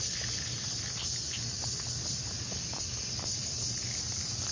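A steady, high-pitched chorus of evening insects, with scattered light clicks and a low rumble underneath.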